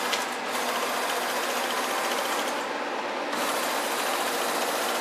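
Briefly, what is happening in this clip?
TUR SC 22-inch lathe's gear train running, a steady mechanical whir of several tones, with a brighter rattle that comes and goes in three stretches.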